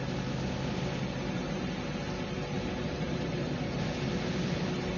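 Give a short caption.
Farm tractors' diesel engines running steadily, an even hum with no change in speed.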